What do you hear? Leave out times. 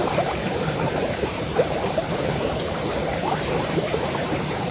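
Small stream running, a steady babble of water with many small bubbling sounds.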